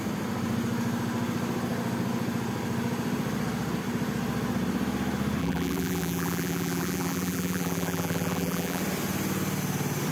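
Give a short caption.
Small go-kart engine running steadily while the kart stands still.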